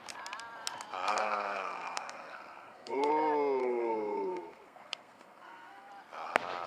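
Fireworks shells going off in sharp bangs and cracks: one just after the start, several around half a second in, and a strong one near the end. Between them, spectators nearby let out two long, falling-pitched vocal exclamations.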